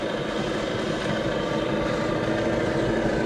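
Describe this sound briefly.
Radio-controlled scale Scania truck's sound module playing a diesel engine note as the truck drives up and past, getting a little louder as it nears.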